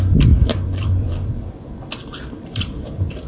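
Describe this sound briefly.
Pencil scratching on paper in many quick short strokes, with a few louder knocks.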